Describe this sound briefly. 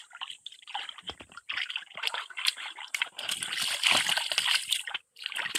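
Wire fox terrier splashing about in the water of a shallow plastic paddling pool, in bouts of sloshing and splashing with short pauses.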